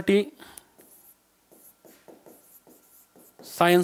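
Marker pen writing on a whiteboard: a run of short, faint strokes as words are written, between bits of a man's speech at the start and near the end.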